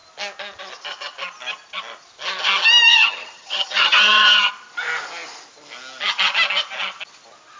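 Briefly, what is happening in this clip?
Domestic geese honking in bouts of rapid, repeated calls.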